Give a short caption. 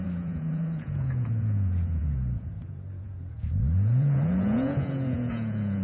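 Nissan Patrol's RB25DET Neo turbocharged straight-six revving up and backing off again and again: three long climbs and falls in pitch.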